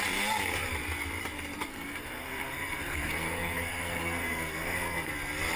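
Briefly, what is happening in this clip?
A 2006 Suzuki RM125's 125 cc two-stroke single running on a trail ride, its pitch rising and falling over and over as the throttle opens and closes.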